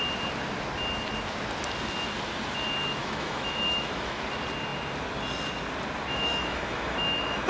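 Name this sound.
wheel loader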